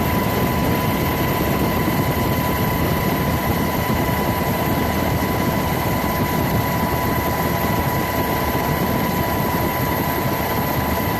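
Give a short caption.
Helicopter in flight: a steady, unbroken engine and rotor noise with a constant high whine.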